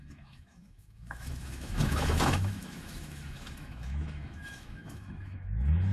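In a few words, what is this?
4x4 engine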